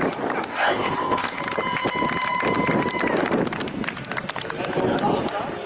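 Applause: many hands clapping in a dense, continuous patter. A steady high tone sounds over it from about a second in, for over two seconds.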